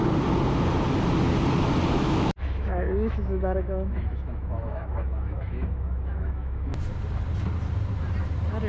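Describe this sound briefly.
Coast Guard boat under way.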